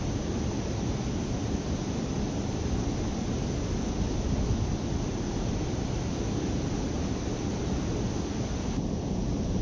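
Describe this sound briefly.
Steady rush of falling and flowing water from a creek's cascades pouring into a rock pool.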